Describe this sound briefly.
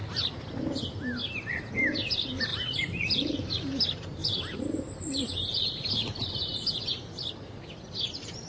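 Summer nature ambience of many wild songbirds chirping and singing at once.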